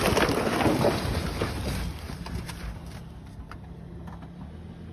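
A Toyota Corolla towing a small caravan passing fast through deep mud: a loud rush of tyres splashing and spattering mud with crackles, then a steady low engine hum that fades as the car pulls away.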